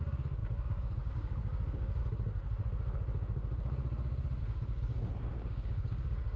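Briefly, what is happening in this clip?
Honda CB500X's parallel-twin engine running steadily under load as the motorcycle climbs a rough dirt track.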